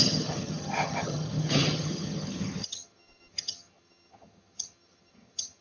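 Computer mouse clicking: a few short, sharp clicks, three of them about a second apart in the second half, over faint room hiss that cuts out about two and a half seconds in.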